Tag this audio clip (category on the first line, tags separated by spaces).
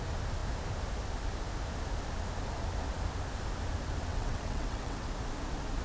Soundscapes > Nature
alice-holt-forest field-recording meadow natural-soundscape nature phenological-recording raspberry-pi soundscape